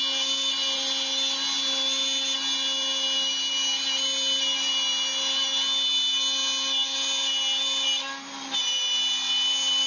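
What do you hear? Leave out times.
CNC router spindle running with a steady high whine while cutting wood.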